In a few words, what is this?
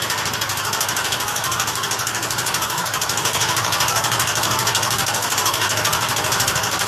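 boat engine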